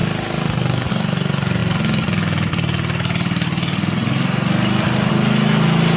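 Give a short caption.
Small engine of a Merry Tiller converted into a garden tractor, running steadily.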